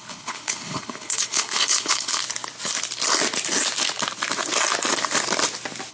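Foil trading-card pack being torn open and crinkled in the hands: a dense, irregular crackle that grows louder about three seconds in.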